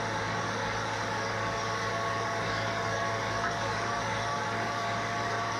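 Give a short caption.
McCormick orchard tractor's engine running steadily under load, pulling a rear-mounted hilling implement that earths up soil along the tree rows.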